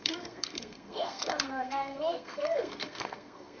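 A young child's voice, with light clicks and clinks of glass Christmas ornaments being handled in their cardboard tray, a few early on and more near the end.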